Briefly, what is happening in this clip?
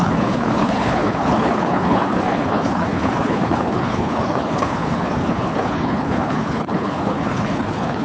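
Steady road traffic noise of a busy city street, an even hum of passing vehicles.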